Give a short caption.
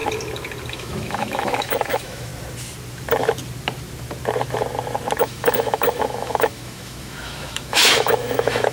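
Coffee being made: liquid pouring, gurgling and dripping in short bursts over a steady low hum.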